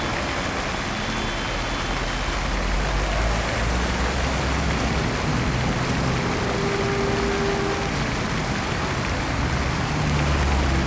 Foggia, Province of Foggia, Italy - traffic roundabout
piazza cavour is the main traffic node in Foggia, five roads meet in a roundabout in the middle of the square with a big fountain in it.
Foggia FG, Italy, 15 July 2015